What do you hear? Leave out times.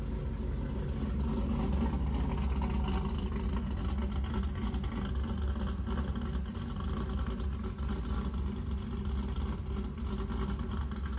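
Pickup truck engine idling steadily, a deep even rumble with no revving.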